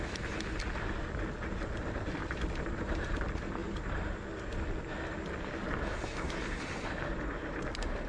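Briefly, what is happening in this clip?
Wind buffeting the camera microphone and mountain bike tyres running on a dirt trail, with scattered sharp clicks and rattles from the bike over bumps.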